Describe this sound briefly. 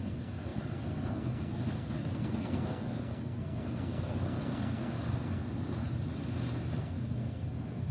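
Strong wind buffeting the microphone over a rough, choppy sea, with waves washing and slapping against a harbour pier. A steady low hum runs underneath.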